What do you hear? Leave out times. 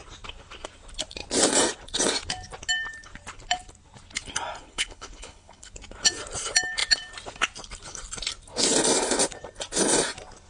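Close-miked chewing of spicy instant noodles, with many wet mouth clicks and smacks. Several loud slurps of noodles come in short swells.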